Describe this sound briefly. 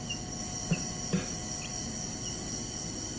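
Week-old chicks peeping faintly now and then, short falling cheeps scattered through, over a steady high-pitched whine.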